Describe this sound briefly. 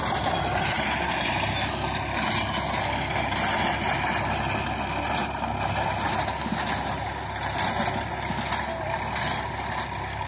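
A Massey Ferguson 7250 tractor's diesel engine runs steadily under load, driving a rotavator through the soil in third gear at about 1500–1600 rpm. It grows slowly fainter as the tractor moves away.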